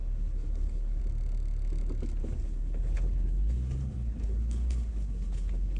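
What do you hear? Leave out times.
Jeep engine running under load on a rough trail, the revs rising and falling several times, with scattered knocks and clicks over a heavy low rumble.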